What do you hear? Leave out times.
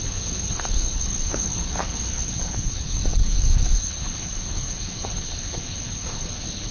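Steady high-pitched chorus of night insects, with scattered sharp clicks.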